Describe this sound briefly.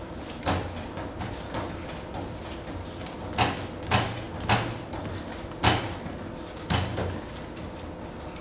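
Gingerbread dough being kneaded by hand on a stainless-steel worktop.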